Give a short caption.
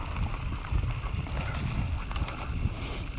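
Enduro mountain bike riding downhill on a singletrack: tyres rolling over dry leaves and stones, with many small clicks and rattles from the bike, over a steady low rumble.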